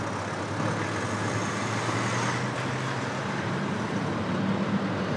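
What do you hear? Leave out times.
BMW X5 SUV pulling away at low speed and driving past: a steady low engine hum with tyre noise.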